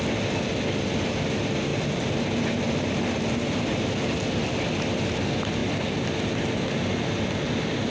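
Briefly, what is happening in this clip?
Passenger train's coaches rolling slowly along the track on arrival: a steady rumble and hiss of wheels on rail, with a faint steady hum.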